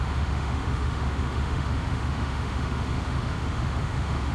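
Steady low rumble with a hiss over it: outdoor background noise with no distinct events.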